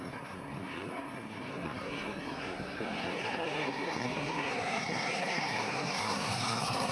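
100 mm WeMoTec Midi EVO electric ducted fan of a Black Horse Viper XL jet model in flight: a rushing roar with a fan whine that bends slowly in pitch, growing steadily louder as the jet comes closer.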